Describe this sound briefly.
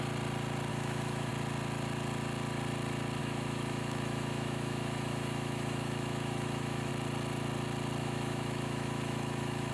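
Kubota portable generator's engine running steadily at constant speed, an even hum with no change in pitch or level.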